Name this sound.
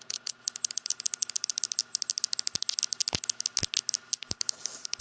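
fingernail tapping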